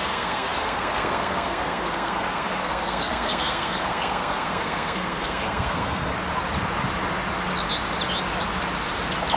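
Birds chirping and singing in short repeated calls, over a steady low hum.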